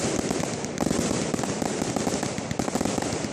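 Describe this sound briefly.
Fireworks firing shot after shot from one spot on the ground: a single bang.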